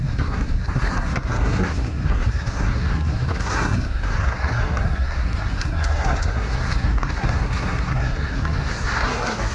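Wind buffeting the microphone of a helmet-mounted camera during a mountain-bike enduro descent: a heavy low rumble, with frequent short knocks and rattles from the bike on rough trail.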